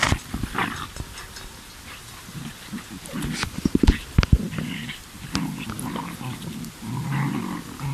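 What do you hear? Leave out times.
Two young dogs play-fighting, growling in short irregular bursts throughout. A few sharp knocks cut in.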